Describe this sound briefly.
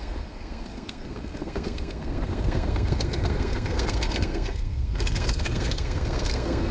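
Mountain bike descending a dirt and gravel trail at speed: wind buffeting the rider-mounted camera mic in a heavy rumble, mixed with tyre roll and the rattle of the bike over rough ground. A few brief lulls break the noise.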